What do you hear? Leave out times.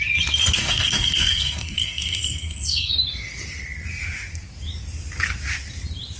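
Small birds chirping and singing in the background, many short rising and falling calls, over a low steady rumble.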